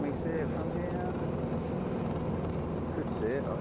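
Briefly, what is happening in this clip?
A sailing yacht's engine running at a steady, even drone while the boat motors along at sea.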